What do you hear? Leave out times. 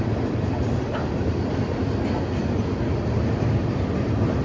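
Freight train's tank cars and boxcars rolling across a steel truss bridge: a steady rumble of wheels on rail.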